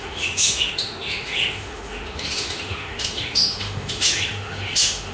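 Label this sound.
budgie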